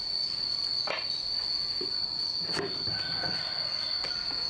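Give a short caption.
A steady, high-pitched insect drone that does not let up, with scattered short knocks and clatters of things being handled.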